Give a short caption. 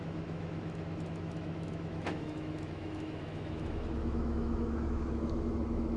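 Vehicle engines running at the roadside.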